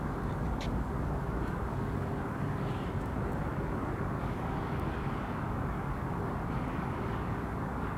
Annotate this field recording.
road traffic from Condell Road behind us, River Shannon ahead. From across the river industrial noise. Jet aircraft passing overhead. Some small propeller aircraft from Coonagh airfield.